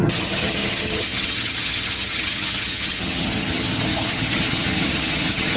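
Bacon-wrapped chicken skewers and meat rolls sizzling on a grill grate. The steady hiss begins a moment in, over a low steady hum.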